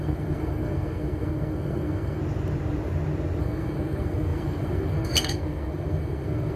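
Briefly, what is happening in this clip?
Steady low hum of kitchen background noise, with a few sharp, ringing clinks of a metal knife against a glass bowl as potato filling is spread on bread.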